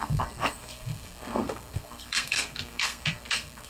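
A dog panting rapidly at about four breaths a second, with light clicking in the first second.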